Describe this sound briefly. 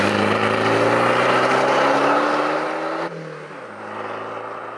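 Car engine accelerating hard with rising revs.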